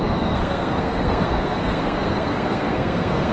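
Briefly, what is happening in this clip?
Steady rush of surf and wind noise on the camera's microphone.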